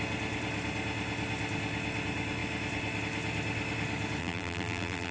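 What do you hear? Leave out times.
Edge milling machine running with its milling head tilted for lower-edge beveling.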